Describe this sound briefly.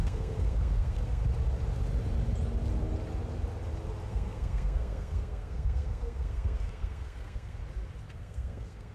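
Wind buffeting the microphone outdoors.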